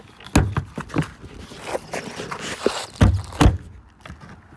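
Footsteps on gravel and several hard thunks, two loud ones close together about three seconds in, as the motorhome's generator compartment door is swung shut and latched.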